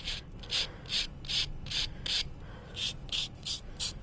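Nail file rasping back and forth on the edge of a small craft cutout, in quick short strokes of about two to three a second.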